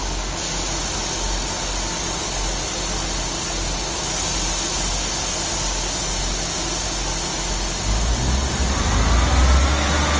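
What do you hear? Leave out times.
Class 158 diesel multiple unit idling at the platform with a steady low hum.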